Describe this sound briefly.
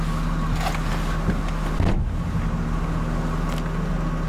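A car approaching: its engine and tyre noise grow steadily louder.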